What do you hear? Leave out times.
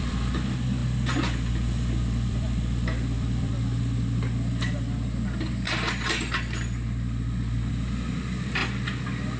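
SANY compact excavator's diesel engine running steadily.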